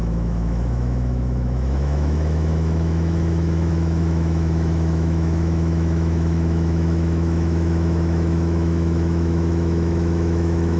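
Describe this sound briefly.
Pitts S-1C biplane's piston engine and propeller heard from the open cockpit, running steadily.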